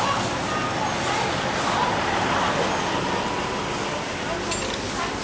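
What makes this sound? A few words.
traffic noise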